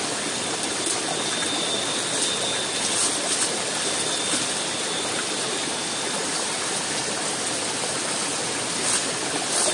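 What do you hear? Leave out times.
Steady rush of a river flowing over rocks, with a few light clicks from cooking gear being handled.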